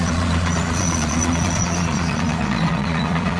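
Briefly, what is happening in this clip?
The engine of a heavy earth-moving machine running steadily while grading ground.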